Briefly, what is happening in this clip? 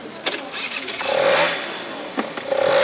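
Small moped engine pulling away.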